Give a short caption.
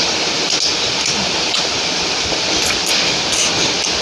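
Close-up eating sounds of a person chewing food eaten by hand.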